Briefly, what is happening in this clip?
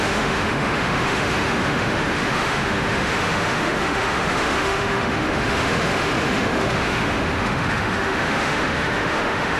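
Wind rush and the electric motor and propeller of an Apprentice S15e RC trainer plane in flight, heard through the plane's own onboard camera microphone: a very loud, steady, unbroken roar with a faint hum under it.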